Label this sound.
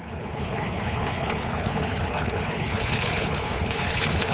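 oven beep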